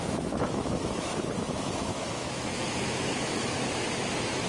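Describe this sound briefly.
Rain-swollen waterfall and stream rushing steadily, a constant hiss of white water.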